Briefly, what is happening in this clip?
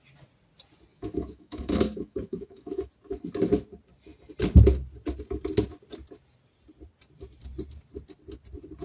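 Small metal clicks, taps and rattles of hand work on a bank of three Amal Concentric carburettors as the fuel pipe's banjo bolts are fitted.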